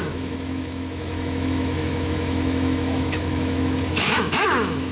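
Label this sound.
tools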